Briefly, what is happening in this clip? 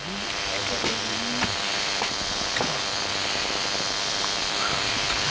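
Hand hoes striking dry earth and stones during manual digging.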